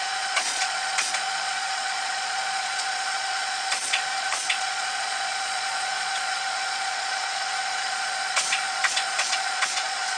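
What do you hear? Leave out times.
Wire-feed (MIG) welder tack- and stitch-welding a thin steel patch into a rusted truck fender.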